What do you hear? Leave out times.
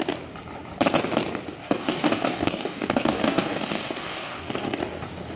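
Fireworks going off.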